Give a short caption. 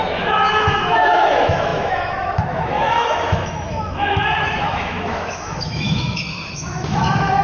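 Indoor volleyball game in a large echoing hall: players and spectators calling and chattering over one another, with the ball being struck and knocking off the court.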